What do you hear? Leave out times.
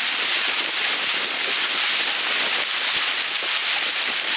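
Heavy rain pouring down steadily, a dense hiss of drops striking nearby surfaces.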